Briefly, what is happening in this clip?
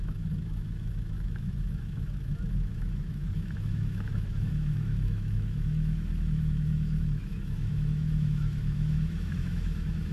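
Land Rover Discovery's engine running at low revs as it crawls over rough, rutted ground, its note stepping up and down with the throttle, heard through the bonnet.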